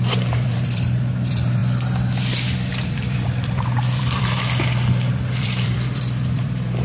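Electric-fishing inverter giving a steady low electrical hum while the shocking rod is in the water, with scattered short, high crackles and rustles over it.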